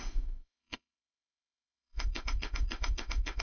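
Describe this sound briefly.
Two short noisy bursts and a single click.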